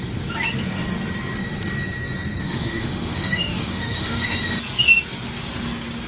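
Loaded coal train's cars rolling slowly past, with a steady low rumble from the wheels and rail and high metallic squeals that come and go. One brief, louder screech comes about four and a half seconds in. The train is braking to a stop for a red signal.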